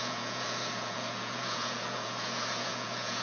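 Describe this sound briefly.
Corded electric hair clippers running with a low, steady buzz as they shave hair close to the scalp.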